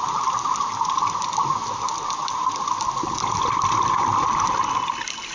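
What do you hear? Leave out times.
Underwater sound of a scuba diver breathing through a regulator.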